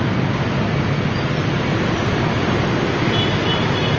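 Steady wash of street traffic noise from motorbikes and cars, with a faint, broken high beeping near the end.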